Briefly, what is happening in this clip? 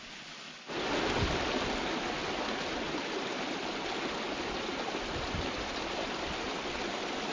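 Mountain stream rushing over rock slabs at the lip of a waterfall, a steady rush of water.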